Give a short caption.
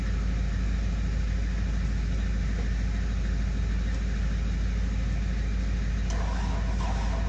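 Diesel truck engine idling steadily.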